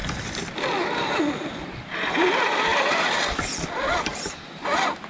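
Electric motor and gearbox of a 1/10 scale RC crawler truck whining, the pitch rising and falling in several short surges as the throttle is worked.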